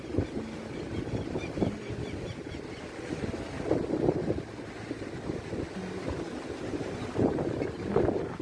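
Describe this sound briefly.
Car driving along a seaside road, its running noise mixed with wind buffeting the microphone.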